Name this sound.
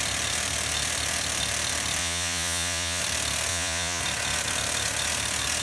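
jackhammer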